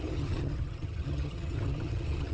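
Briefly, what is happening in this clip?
Wind buffeting the microphone over the rumble and rattle of a Diamondback Sync'r hardtail mountain bike's tyres rolling fast down a dirt singletrack descent. A steady hum runs underneath, with a few sharp knocks from the bike over bumps.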